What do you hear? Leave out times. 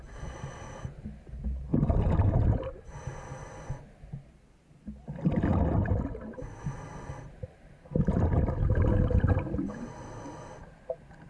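A diver breathing underwater through a scuba regulator.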